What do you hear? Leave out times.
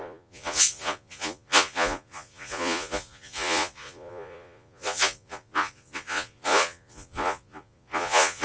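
A 12-inch latex heart balloon being blown up by mouth: repeated breaths of air pushed into it, with short crackles and rustles of the rubber being handled between breaths.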